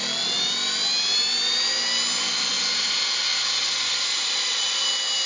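Home-built 2x72 belt grinder's 2 horsepower treadmill motor running up to a fast speed as its variable speed control is turned up: a loud whine that climbs in pitch over the first couple of seconds, then holds steady.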